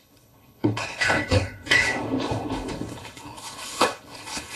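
Metal kitchenware clattering and clinking, with brief ringing, starting about a second in, and a sharp knock near the end.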